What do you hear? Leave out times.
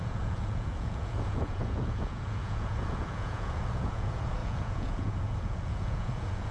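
Steady road traffic noise, a constant heavy low rumble with a hiss of tyres above it and no breaks, heard from a bicycle ride beside highway traffic.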